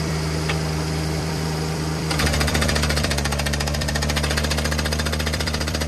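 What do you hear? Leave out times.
Mini skid steer's engine running steadily.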